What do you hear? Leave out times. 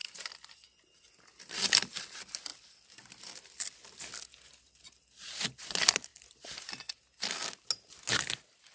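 A knife cutting into the base of a bamboo shoot amid dry bamboo leaf litter: irregular crunching and tearing strokes.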